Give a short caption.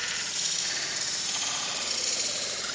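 Light rain falling on wet pavement and puddles: a soft, steady hiss.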